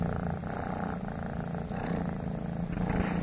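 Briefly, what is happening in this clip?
Tabby kitten purring steadily, heard close up against its fur, with a few soft rustles.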